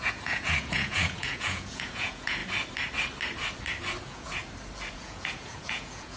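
Pug panting faintly, quick raspy breaths about four a second through its open mouth, stopping near the end.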